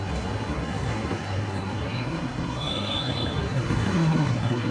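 Steady low rumble of distant road traffic, with a short high whistle-like tone about three seconds in.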